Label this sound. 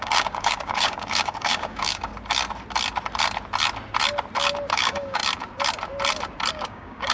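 ratchet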